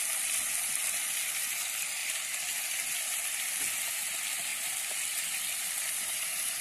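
Onion, tomato and bell pepper sizzling in oil in a pot over a wood fire: a steady, even hiss.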